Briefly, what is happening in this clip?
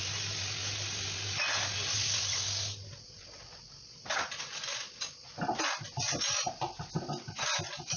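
Dishes and cutlery clinking and clattering as they are washed by hand in a kitchen sink.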